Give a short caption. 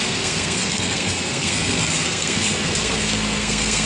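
Cabin noise on board a moving bus.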